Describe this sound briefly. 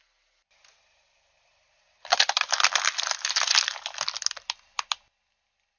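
Car tyre rolling over small plastic items and crushing them.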